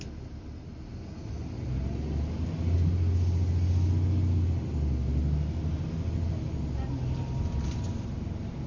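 Caterpillar C13 diesel engine of a NABI 40-SFW transit bus, heard from inside the cabin as the bus pulls along. It builds up about one and a half seconds in, is loudest a few seconds in, then settles to a steadier drone.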